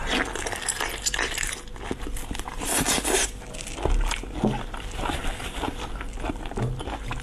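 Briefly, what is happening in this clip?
Close-miked eating: dense biting, crunching and chewing on shell-on seafood, with a few louder sucking sounds at the shells.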